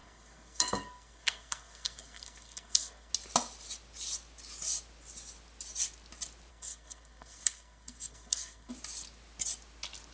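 A spoon scraping and clinking against a stainless steel mixing bowl as grated apple is tipped and scraped out into a glass bowl. Scattered sharp clicks and short scrapes come at irregular intervals.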